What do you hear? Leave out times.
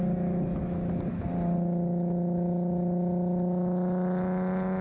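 Nissan 370Z's 3.7-litre V6 heard from outside the moving car through a Tomei Expreme Ti titanium exhaust. It cruises with a steady note that steps down in pitch a few times.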